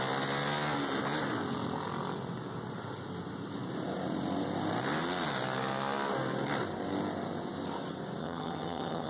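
Motorcycle engine running while riding, its pitch rising and falling as it revs near the start and again in a quick rev up and down about four and a half to five and a half seconds in, over steady road and wind noise.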